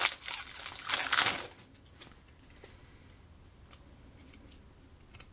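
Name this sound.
card pack wrapper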